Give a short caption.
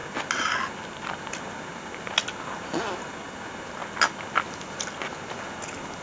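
Close-miked chewing of a mouthful of chicken biryani: wet, irregular mouth clicks and smacks.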